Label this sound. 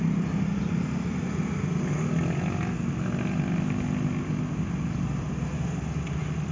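vehicle engine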